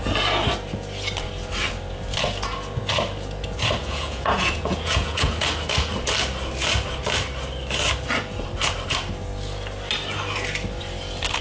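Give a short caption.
Chef's knife chopping a white onion on a wooden cutting board: sharp knocks of the blade on the board in quick runs, with short pauses between them.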